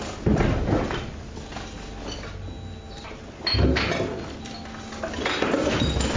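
Mixed household garbage (plastic, styrofoam, cardboard and wood) cracking and crunching as it is pushed and crushed inside a hydraulic garbage press. There are heavy crunches about half a second in and again near four seconds, a dense run of crackling from about five and a half to seven and a half seconds, and a steady hum underneath.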